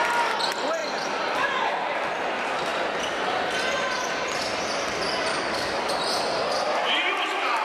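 Live basketball game sound in a large hall: the ball bouncing on the court amid a continuous murmur of crowd and player voices.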